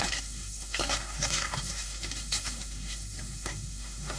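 A cardboard parts box set down on a concrete floor with a single light knock, then faint handling clicks as the box is opened, over a faint low hum.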